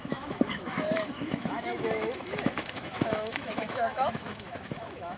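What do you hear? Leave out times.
Horse cantering on sand arena footing, its hoofbeats faint under indistinct voices of people talking nearby.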